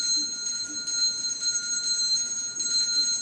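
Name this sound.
bell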